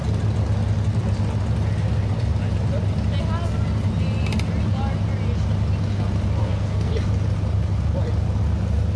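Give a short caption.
Republic Seabee amphibian's single pusher piston engine running steadily at low power as it taxis on the water, a loud even low rumble.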